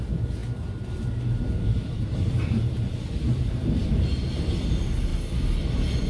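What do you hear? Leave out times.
Seoul Metro Line 3 subway car running through the tunnel, heard from inside the car: a steady low rumble of wheels on track.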